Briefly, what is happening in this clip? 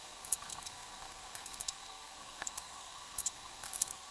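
Small metal craft brads clicking lightly as they are handled and set down on cardboard: scattered sharp clicks at irregular intervals.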